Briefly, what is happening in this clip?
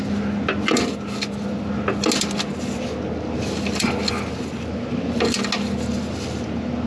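Ratchet wrench clicking as a socket tightens a modified plug into the engine.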